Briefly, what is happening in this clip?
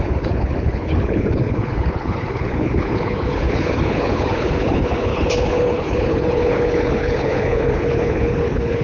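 Roadside outdoor noise: a steady low rumble of wind on the microphone mixed with distant traffic.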